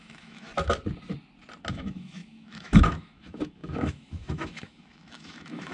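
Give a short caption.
Irregular handling noises: taps, clicks and rustling as slices of pork luncheon meat are laid into a blue mesh drying net.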